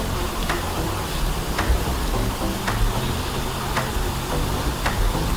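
A clock ticking steadily and faintly, a little under two ticks a second.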